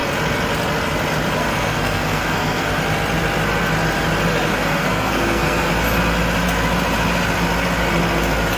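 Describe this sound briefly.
Vehicle engine running as it drives slowly.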